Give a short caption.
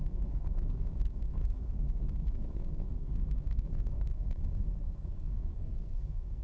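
Car driving, heard from inside the cabin: a steady low rumble of engine and road noise.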